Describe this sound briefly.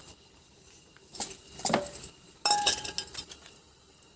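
Whole spices scraped and rustled by hand from a stainless steel bowl into a steel mixer-grinder jar.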